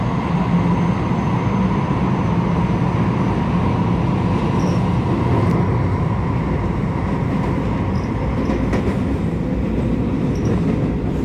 Soundscapes > Urban
keiosen to chofu st. 2
it`s a moment when train departing in chofu station in tokyo. keiosen.
1min, chofueki, keiosen, subway, tokyo, train, tube